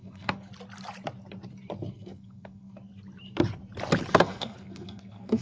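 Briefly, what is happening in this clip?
Irregular knocks and clatter of gear and handling on a plastic fishing kayak.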